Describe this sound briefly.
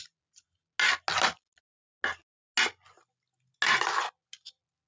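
Two metal spoons scraping and clinking against a ceramic plate as raw chicken pieces are tossed in a thick yogurt-and-spice marinade. The strokes come in short, irregular bursts with silence between them.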